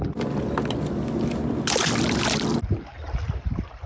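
A short splash in the water about two seconds in, lasting under a second, the loudest sound here, as a caught spotted bass is dropped back into the lake. Under it runs a steady low hum, and a few soft knocks on the boat follow.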